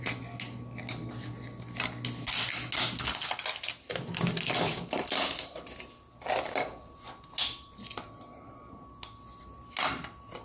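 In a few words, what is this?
plastic toy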